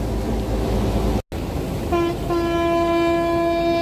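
Wind rumble on the microphone, then from about two seconds in a ship's horn sounds one long, steady blast.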